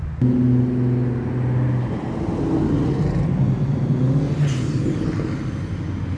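A car engine pulling away at low revs: a steady drone that starts suddenly about half a second in, its pitch wavering as the car drives off, with a brief hiss near the five-second mark.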